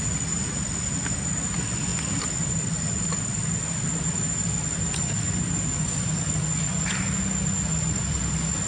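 A faint, steady, high-pitched insect drone, with a low hum beneath it and a few brief faint chirps scattered through.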